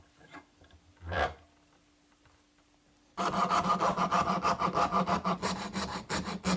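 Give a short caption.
Coping saw cutting a bird's eye maple blank held in a vise.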